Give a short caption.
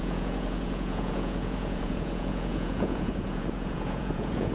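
Albatross runabout's Coventry Climax engine with twin Weber carburettors running, heard over several cuts.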